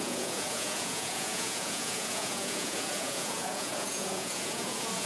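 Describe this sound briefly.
Bean sprouts sizzling on a hot teppanyaki iron griddle: a steady hiss of frying and steam.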